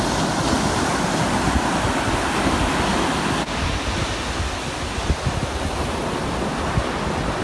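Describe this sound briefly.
Rough, storm-driven surf breaking and rushing up the sand, with wind buffeting the microphone.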